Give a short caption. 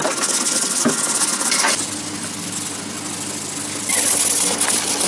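Sandpaper on a hand sanding block rubbing over dried body filler on a car's rear quarter panel.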